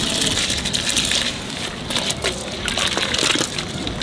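A large aluminium pot of green gram porridge boiling hard over a wood fire, bubbling and sloshing as rice is poured in from a steel cup and the cup is worked through the water. A few short clicks are heard.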